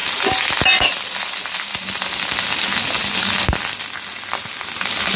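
Chopped onion frying in hot oil in a kadai, a steady sizzle. A spatula knocks against the pan a few times, most sharply about half a second in.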